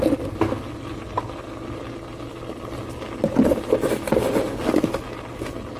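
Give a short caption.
Dried shrimp simmering in a thin sauce in a nonstick pan, bubbling faintly and steadily. Scattered clicks and knocks of a utensil and containers against the pan break in now and then.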